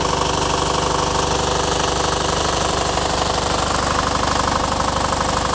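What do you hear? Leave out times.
Hollingsworth MEP-002A 5 kW military diesel generator being started.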